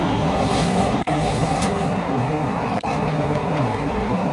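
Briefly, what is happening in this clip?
Cabin noise of a Shinkansen bullet train pulling slowly into a station: a steady, loud running hum with several steady motor tones. A few brief higher-pitched noises rise over it.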